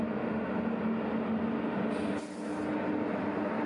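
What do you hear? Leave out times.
NS class 1700 electric locomotive hauling Intercity coaches slowly past.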